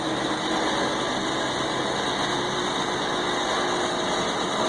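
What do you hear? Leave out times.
Trailer-mounted wood grinder's engine idling steadily, a constant hum with no material being fed in.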